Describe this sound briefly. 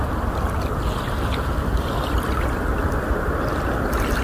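Wind rumbling steadily on the microphone, over the soft wash of calm sea water along a rocky seawall.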